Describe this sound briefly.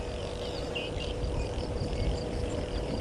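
Outdoor bush ambience dominated by insects trilling in a steady, fast-pulsing high buzz over a steady low drone.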